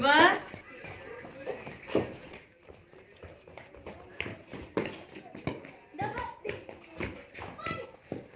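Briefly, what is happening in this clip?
Players' voices shouting.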